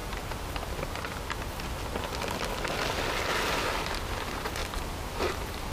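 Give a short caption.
Plastic trail-meal pouch crinkling faintly as it is handled and opened.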